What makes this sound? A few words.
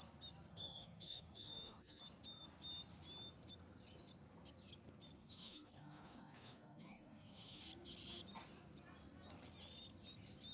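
gerygone chick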